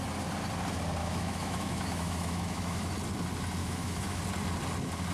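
Diesel engine of a 105 rice combine harvester running steadily as it cuts rice across soft, muddy ground, with a constant low hum.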